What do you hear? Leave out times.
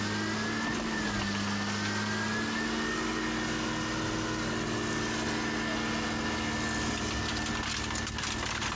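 Hydraulic alligator shear's power unit running steadily.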